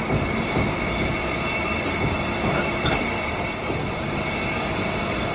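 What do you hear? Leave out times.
Factory machinery running steadily in a crankshaft machining shop.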